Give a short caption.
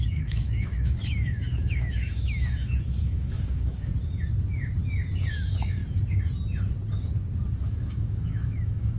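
A steady, evenly pulsing high insect trill, with runs of short, downward-sliding chirps from small birds over it and a low rumble underneath.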